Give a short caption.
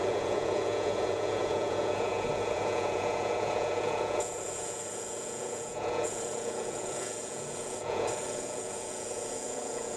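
A small homemade wood lathe is running while a hand-held turning chisel cuts into the spinning wood.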